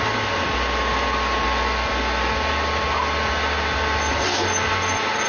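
A rubber hand roller pressed and rolled along a curved metal-edged stair nosing trim with a vinyl inlay, giving a faint low rolling sound over steady room hum, with a short brushing noise about four seconds in.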